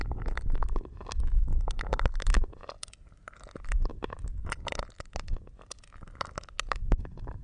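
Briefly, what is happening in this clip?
ASMR mouth sounds through a drinking straw held to the microphone: wet clicks and sucking, with repeated low rumbling gusts of breath hitting the microphone.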